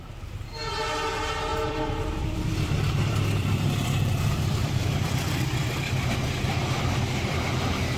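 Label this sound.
train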